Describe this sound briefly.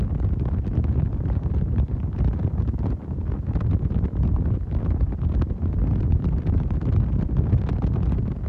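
Wind rumbling on the camera microphone of a moving motorcycle, a loud, low rush of airflow.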